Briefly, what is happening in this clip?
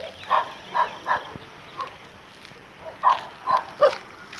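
Street dogs barking repeatedly in short, separate barks and small bouts: territorial dogs chasing off intruding dogs.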